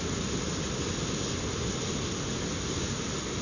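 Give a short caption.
Heavy hail mixed with rain pelting a timber deck, a covered barbecue and a lawn, making a dense, steady noise of countless small impacts.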